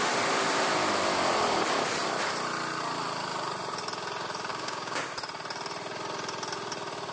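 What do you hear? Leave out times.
Oxygen-fed Briggs & Stratton lawnmower engine, run with no throttle or choke butterfly, racing flat out.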